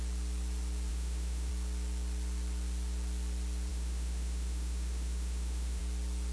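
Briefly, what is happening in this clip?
Steady electrical mains hum with faint hiss on the sound system's feed, and nothing else heard.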